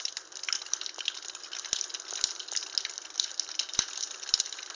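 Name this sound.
meltwater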